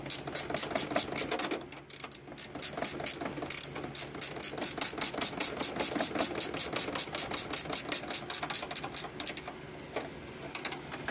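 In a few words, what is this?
ratchet wrench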